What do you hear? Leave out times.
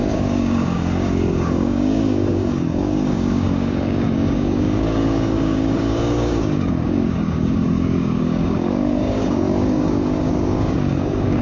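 Dirt bike engine being ridden hard.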